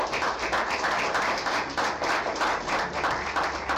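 Audience clapping steadily, a dense patter of many hands.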